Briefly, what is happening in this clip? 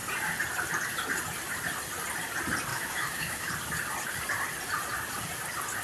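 Steady, heavy rain falling, a dense patter of many small drops.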